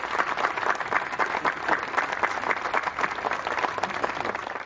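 Audience applauding, many hands clapping densely and steadily; it fades out at the very end.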